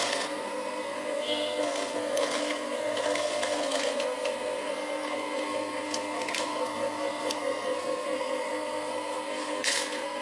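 Industrial sewing machine running steadily as it stitches knit fabric, with a few sharp clicks.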